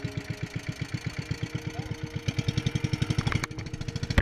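Small engine of a wooden fishing boat (bangka) running at a steady, rapid chug. It thins out a little near the end, where a single sharp knock sounds.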